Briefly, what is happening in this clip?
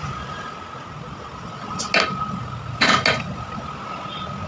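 Sharp clicks and knocks of small tools and a phone circuit board in its holder being handled on a workbench.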